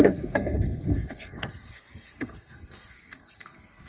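A quick run of knocks and clicks with a low rumble in the first second or so, then a few scattered clicks.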